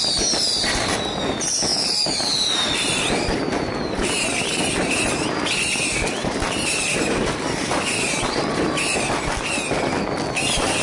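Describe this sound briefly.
Dense fireworks going off all around: continuous crackling and sharp bangs of firecrackers and rockets.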